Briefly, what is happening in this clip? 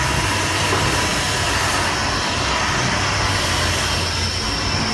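Tower crane slewing, heard from inside the operator's cab: a steady mechanical hum and hiss of the slew drive.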